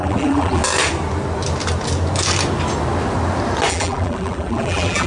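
Dishes and utensils clinking and knocking a few times while food is handled at the counter, over a steady low hum.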